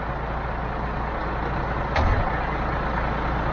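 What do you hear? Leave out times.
Articulated lorry's diesel engine running steadily, heard from inside the cab, with a few sharp clunks and rattles.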